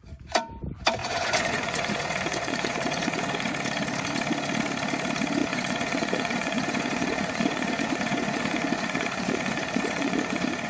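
1984 Johnson 25 hp two-stroke outboard engine starting about half a second in, then running steadily in a water test tank, and stopping at the very end.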